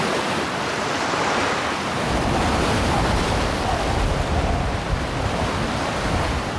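Surf washing onto a rocky shore in a steady rush of waves. Wind starts buffeting the microphone with a low rumble about two seconds in.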